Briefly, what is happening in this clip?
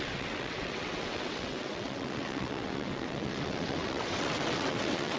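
Ocean surf washing onto a sandy beach.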